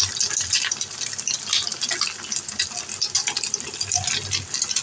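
Egg-coated shami kababs deep-frying in hot oil in a pan: the oil sizzles with a dense, irregular crackling and popping.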